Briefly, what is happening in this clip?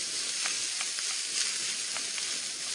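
Food sizzling in a nonstick Primus LiTech frying pan over a spirit burner.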